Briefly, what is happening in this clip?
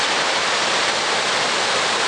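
Whitewater river rapids rushing steadily, an even wash of water noise.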